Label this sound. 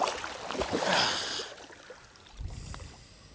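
water splashing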